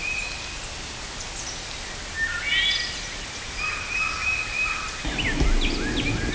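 Songbirds singing: several trilled songs and quick descending phrases. A low rumbling noise starts about four and a half seconds in and runs under them.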